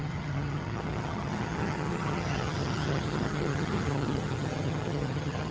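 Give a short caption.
Steady traffic on a busy multi-lane city boulevard, cars and motorcycles passing.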